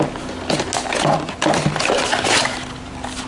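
Hands handling watch packaging: a clear plastic box and cardboard box and insert sliding and scraping, with irregular short clicks, taps and rustles. A faint steady hum runs underneath.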